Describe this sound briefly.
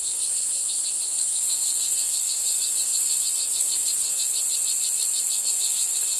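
Dense rainforest insect chorus of high, steady buzzing and trilling.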